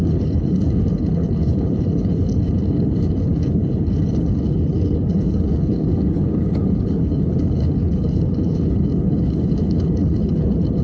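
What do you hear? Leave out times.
Airbus A320-200 jet engines at takeoff thrust, heard from inside the cabin over the wing: a loud, steady, unbroken noise through the takeoff roll, lift-off and initial climb.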